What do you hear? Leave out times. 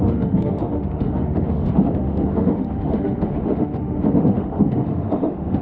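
Tarumi Railway diesel railcar running along the line, heard from inside the car: a steady engine drone under the rumble of the wheels on the rails, with scattered sharp clicks.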